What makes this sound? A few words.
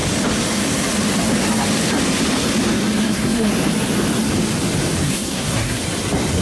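steam locomotive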